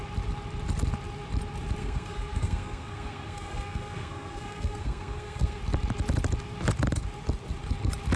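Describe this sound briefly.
Bicycle riding along a paved trail.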